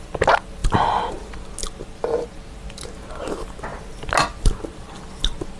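Close-up mouth sounds of a person sipping ramen broth from a spoon and slurping and swallowing, in several short bursts, with a sharp click a little before four and a half seconds in.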